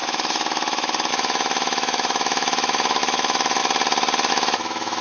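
A small engine running steadily with a fast, even chug. Its tone shifts a little about one and a half seconds in, and it drops in level near the end.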